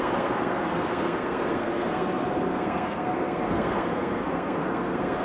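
Steady wind and sea noise at the shoreline, with a faint steady hum underneath.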